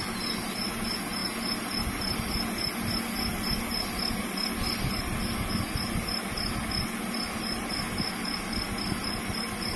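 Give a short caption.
Insect calling in a steady train of rapid, high-pitched pulses at one pitch, over a constant hiss and a low hum.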